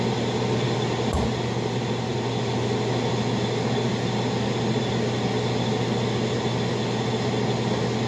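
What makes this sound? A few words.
appliance fan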